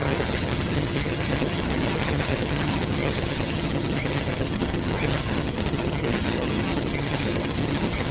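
Loaded coal hopper cars of a freight train rolling past, a loud, steady rumble of steel wheels on the rails.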